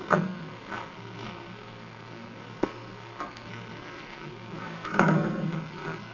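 A few light clicks and knocks of small Maglite flashlight parts being handled on a table, the loudest near five and a half seconds in, over a steady hiss.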